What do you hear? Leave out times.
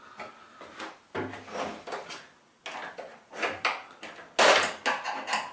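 Snap clips of an all-in-one PC's back cover clicking loose as a case opener tool is worked along the seam, with irregular sharp clicks and stretches of scraping and handling of the casing.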